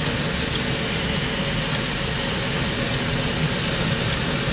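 Steady rumble inside a moving car in a rainstorm: engine and tyre noise, with rain on the car body.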